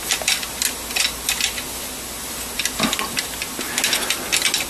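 Light, irregular clicks and ticks of an UltiMAK ACR-SS handguard rail and its mounting bracket being handled and fitted onto an AK by hand, with a short pause about two seconds in.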